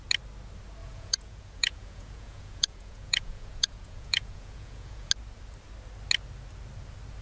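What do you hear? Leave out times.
Computer mouse button clicking.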